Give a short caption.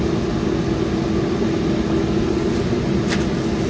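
Steady electric hum of a kitchen appliance with one strong steady tone.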